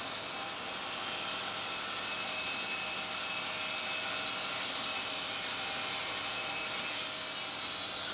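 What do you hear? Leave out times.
Wood-Mizer band sawmill running and its band blade sawing along a log that has nails in it. The blade is dishing in the cut. The saw runs steadily.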